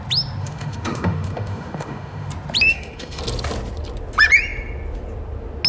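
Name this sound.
canary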